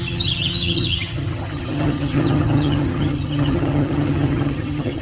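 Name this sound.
boat motor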